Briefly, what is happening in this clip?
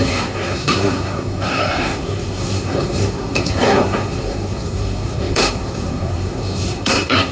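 Metal spatula scraping and tapping against a flat frying pan (tawa) while an egg omelette is lifted and turned.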